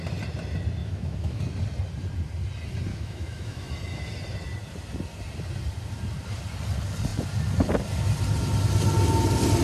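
Double-stack intermodal freight train rolling past at close range: a steady rumble of wheels on rail with faint high wheel squeal at times. It grows louder over the last second or two as a mid-train diesel locomotive arrives.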